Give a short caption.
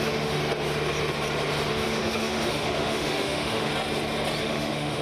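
Diesel engines of asphalt road-paving machines, a paver and a road roller, running steadily at close range with a constant low engine hum.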